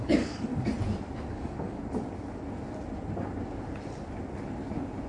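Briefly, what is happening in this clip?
A steady low rumble of background room noise, with a few soft knocks and clicks.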